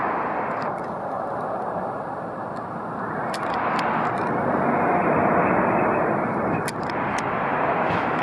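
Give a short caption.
Steady rushing road and engine noise of a car moving slowly, with a few faint high clicks scattered through it.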